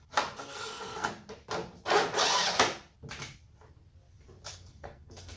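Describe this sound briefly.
Padauk boards and parallel bar clamps handled while an edge-glued panel is clamped up. Wood knocks on wood and the clamp jaws clatter and scrape.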